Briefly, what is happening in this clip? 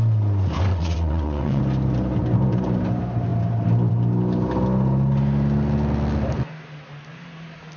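Volkswagen Polo's engine heard from inside the cabin, driven hard through a slalom course, its revs holding, dropping sharply and climbing again.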